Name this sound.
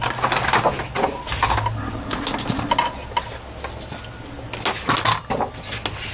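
paper trimmer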